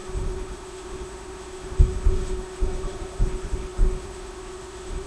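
Several dull, low thumps in an irregular run, like footsteps or knocks on a floor, over a steady electrical hum.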